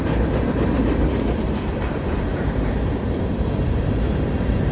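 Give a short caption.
Freight train's cars rolling past on the rails, a loud, steady run of wheel and car noise with no let-up.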